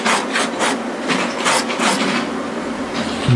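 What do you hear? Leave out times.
Pen scratching on paper in a series of short drawing strokes.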